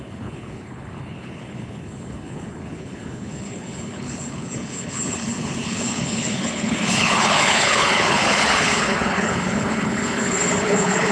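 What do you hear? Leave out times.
Radio-controlled model jet flying.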